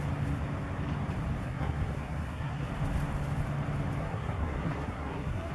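Inland cargo ship's diesel engine running with a steady low drone.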